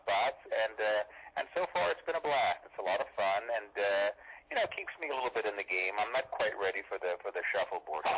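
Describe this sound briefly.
Continuous speech from a radio interview, with no other sound.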